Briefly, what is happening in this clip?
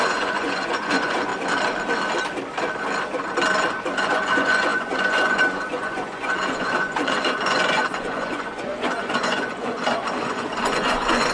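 Steam traction engines driving past at walking pace, with the close, continuous clanking and rattling of their gearing and motion work.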